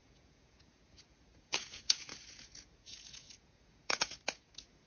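Small plastic bags of diamond-painting drills being handled: short bursts of crinkling plastic, about two seconds in, fainter just after three seconds, and again just after four seconds.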